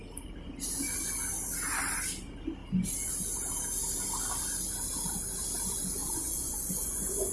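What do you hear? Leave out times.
Oxy-fuel gas cutting torch hissing loudly as its cutting-oxygen jet blows through steel plate.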